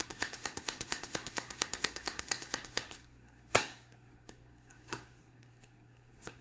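A deck of tarot cards being hand-shuffled: rapid card-on-card clicks, about nine a second, for roughly three and a half seconds. Then one sharp card snap as a card is pulled from the deck, followed by a few faint card taps.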